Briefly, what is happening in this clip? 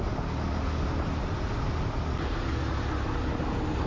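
Yamaha motorcycle engine running steadily while riding, with wind and road noise on the microphone.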